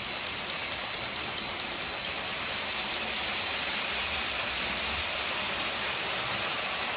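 Clockwork wind-up Santa figure ringing a small hand bell, with an even ticking of about five a second. An electric toy train rolls on the track behind, its running noise growing from about two and a half seconds in.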